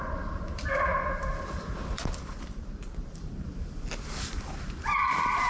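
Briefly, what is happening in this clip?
Hunting hounds baying in repeated drawn-out bouts while running a coyote's trail toward the hunter.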